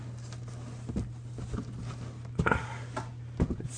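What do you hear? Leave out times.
Handling noise: a few soft knocks and rustles.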